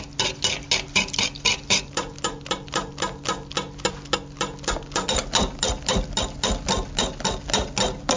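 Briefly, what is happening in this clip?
Wire balloon whisk beating cream and sugar in a glass bowl.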